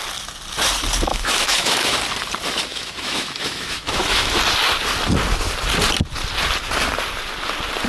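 Footsteps crunching through dry fallen leaves and twigs in an uneven walking rhythm, with a sharp crack about five and a half seconds in.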